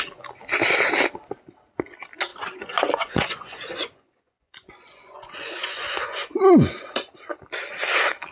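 Close-miked eating: a man chewing mouthfuls of smoked pork and rice eaten by hand, with wet mouth noises and clicks in short bursts. About six and a half seconds in, one loud mouth sound sweeps quickly down in pitch.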